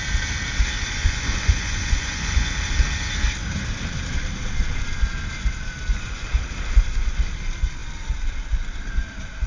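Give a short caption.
Whine of the electric Babetta moped's Axi 5345/14HD motor and its controller at a steady cruising speed, with wind buffeting the microphone.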